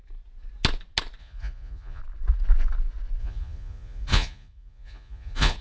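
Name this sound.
pistol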